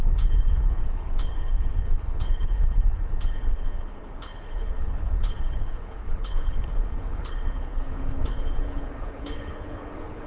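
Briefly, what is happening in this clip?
Train running past with a heavy, uneven rumble.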